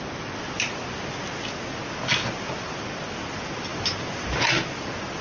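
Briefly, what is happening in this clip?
Small, sharp metallic clicks and taps from a small part being fitted onto a stepper motor's shaft and a hex key being worked in it. There are about six of them.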